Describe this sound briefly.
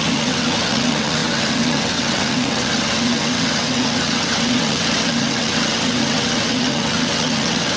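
A machine or engine running steadily: an even low hum with a regular pulse that does not change.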